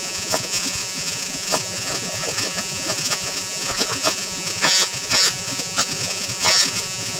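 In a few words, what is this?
knife chopping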